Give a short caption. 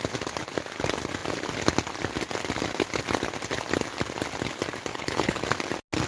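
Heavy rain pouring down on a tent's fabric, heard from inside: a dense, steady patter of many separate drops striking the flysheet.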